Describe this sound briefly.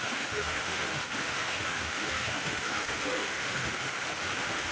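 Small mountain creek running over rocks and low cascades: a steady, even rush of water.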